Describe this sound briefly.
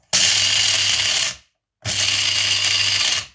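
Electric blade coffee grinder chopping whole roasted coffee beans in pulses.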